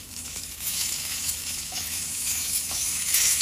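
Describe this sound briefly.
Kingfish fillets sizzling in hot olive oil in a stainless steel frying pan.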